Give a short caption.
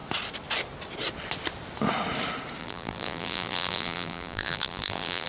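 Paper and a small cardboard box being handled: light rustling and scraping, with scattered sharp clicks.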